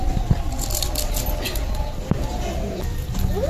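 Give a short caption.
Small snakehead fish being scraped and cut on a boti, an upright curved blade on a wooden base: scattered light scraping clicks.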